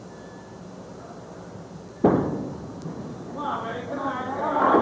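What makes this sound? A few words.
bowling strike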